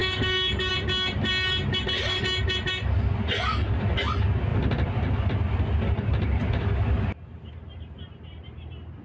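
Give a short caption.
Volvo coach engine and road noise heard from the driver's cab at highway speed, loud and steady.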